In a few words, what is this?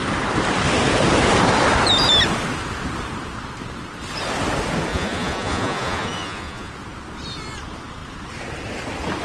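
ocean waves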